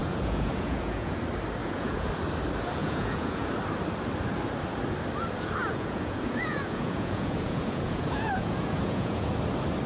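Ocean surf breaking on a sand beach, a steady wash of noise. A few faint short calls rise and fall about halfway through.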